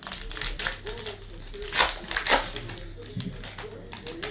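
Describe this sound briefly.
Foil wrapper of a basketball trading-card pack being torn open and handled, crinkling.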